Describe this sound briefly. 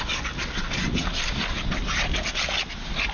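Roll-on fly repellent applicator rubbed back and forth through a horse's coat, making quick, uneven scratchy rubbing strokes.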